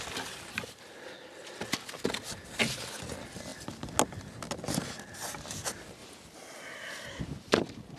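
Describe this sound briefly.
Handling noise from a plastic spirit level being fitted against a cardboard target board: scattered clicks, knocks and scrapes.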